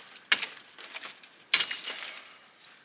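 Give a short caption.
Dry brush branches rustling and cracking as they are handled.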